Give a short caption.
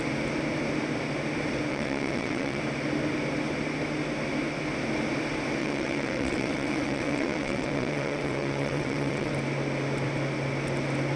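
Toyota race truck driving at speed: its engine runs steadily under the hiss of tyre and road noise.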